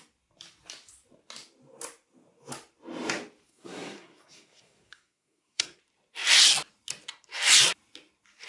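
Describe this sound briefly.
Small magnetic balls clicking and clacking in quick, irregular bursts as blocks of them are snapped together, pulled apart and set down.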